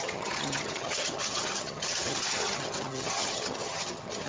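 Aluminium foil crinkling and rustling in irregular bursts as it is rolled tightly around a fish filling by hand.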